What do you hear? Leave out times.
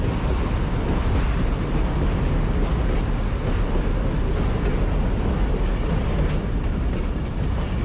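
Passenger train running along the track: a steady, loud rumble of the coach with the wheels clattering on the rails.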